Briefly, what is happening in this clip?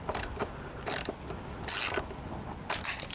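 Socket ratchet wrench clicking in short, irregular bursts as bolts on a motorcycle's tail section are worked loose, with occasional metal clinks of the tool.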